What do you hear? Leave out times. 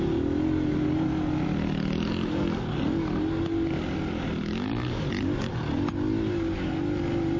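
A vehicle engine running under way, its revs rising and falling continuously as it is driven.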